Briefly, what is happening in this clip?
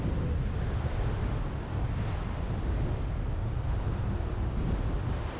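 Wind rushing over the microphone of a camera carried on a flying paraglider: a steady low rumble with uneven buffeting and no let-up.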